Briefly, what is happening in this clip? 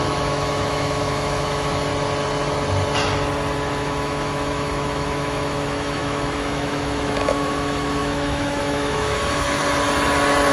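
Ruhle MGR 400 vacuum mixer running: a steady electric hum with several held tones.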